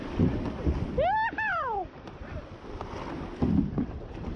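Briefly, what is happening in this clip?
Rushing, splashing water around a kayak's hull as it runs a small river rapid, with wind buffeting the microphone and occasional paddle knocks.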